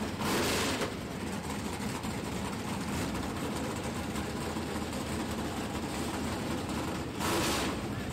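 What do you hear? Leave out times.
Drag car's big engine idling loud and steady while staged at the line, with five short rushing bursts that break over it at uneven intervals.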